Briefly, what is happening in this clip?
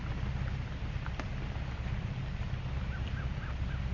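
A boat's motor runs steadily at low speed with a low, even hum.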